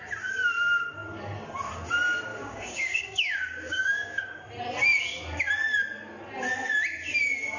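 Silbo Gomero whistled speech, blown through another person's fingers held in the whistler's mouth: a string of high, sliding whistled notes, several swooping sharply downward. The whistled phrase means "I ask you: what is this street called?"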